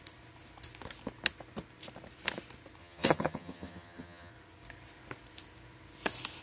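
Scattered light clicks and taps of small objects being handled at a makeup table, with a quick cluster of knocks about two and a half seconds in and a short rustle near the end.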